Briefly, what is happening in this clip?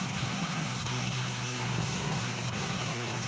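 1976 Ford LTD's V8 running steadily at a fast idle of about 1800 rpm, together with the electric radiator cooling fans blowing, a steady drone with an airy hiss over it.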